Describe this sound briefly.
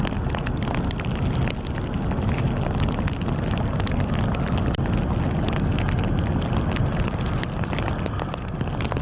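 Wind buffeting the camera's microphone: a steady rough rush full of crackles, with a low rumble, easing briefly a couple of times.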